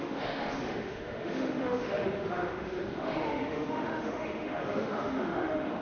Soundscapes > Indoors
LNDN SOUNDS 013
Some snippets of talking recorded in an art gallery in central London. lots of overlapping echoing voices, mostly indecernable. Recorded with a Zoom H6